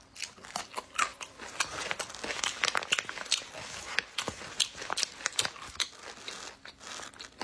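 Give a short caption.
Close-miked eating: a thin plastic food bag crinkling as a gloved hand handles it, with biting and chewing of food in chilli oil, heard as many short clicks and crackles.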